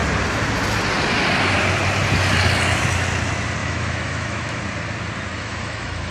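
A tour bus drives past. Its engine hum and tyre noise fade steadily as it moves away.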